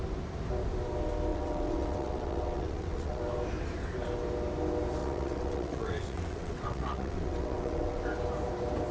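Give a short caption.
Amtrak locomotive's multi-chime air horn sounding a chord in long held blasts with short breaks, heard from inside the passenger car. The train's running rumble goes on underneath.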